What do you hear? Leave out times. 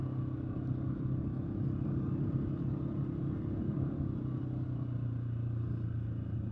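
A vehicle's engine running while on the move, over a constant low rumble of wind and road noise.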